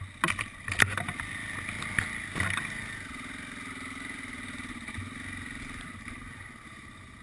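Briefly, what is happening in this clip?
Enduro dirt bike engine running and revving up and down while riding a rough trail.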